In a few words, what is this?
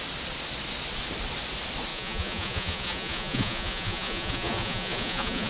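wind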